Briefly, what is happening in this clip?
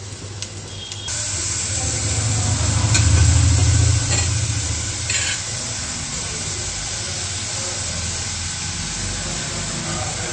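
Kuttu (buckwheat-flour) paratha frying on a hot nonstick pan.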